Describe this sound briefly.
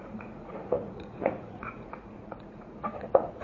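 Wooden rolling pin rolling out a stuffed dough ball on a wooden board, with irregular light knocks and clacks as the pin rocks and taps against the board.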